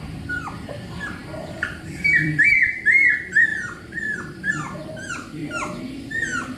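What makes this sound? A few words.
puppy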